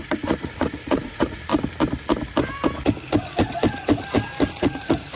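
Knife chopping green chillies on a cutting board: a steady run of sharp chops, about three a second.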